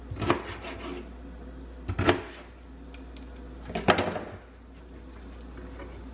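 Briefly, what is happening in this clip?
Chef's knife chopping pineapple into cubes on a plastic cutting board.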